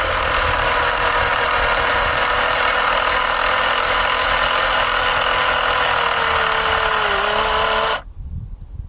Sound effects > Vehicles
Ford 115 T350 - Motorized side mirror
Ford, Tascam, A2WS, FR-AV2, 2003, Vehicle, 115, Ford-Transit, August, Single-mic-mono, Old, SM57, France, 2025, Van, T350, Mono, 2003-model